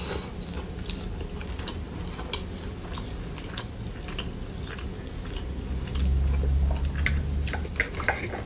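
Close-up eating sounds: chewing a mouthful of soft pan-fried potatoes and salad, with small wet mouth clicks and smacks. A low hum lasts about a second and a half near the middle.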